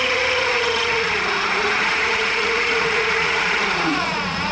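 A 2000-watt electric e-bike hub motor whining under power as it drives the propeller of an amphibious kit. The whine holds steady, dips in pitch about four seconds in, then climbs back, over a steady rushing hiss.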